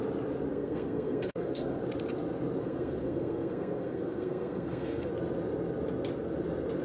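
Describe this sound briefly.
Steady roar of a burner heating 9-gauge steel wire, with a few faint clicks and knocks from the work area.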